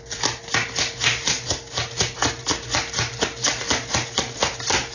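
A deck of tarot cards being shuffled by hand: a quick, even run of card taps and flicks, about five a second.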